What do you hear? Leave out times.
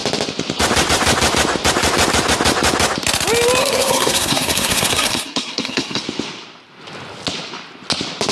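Automatic gunfire: several weapons firing rapid bursts that overlap.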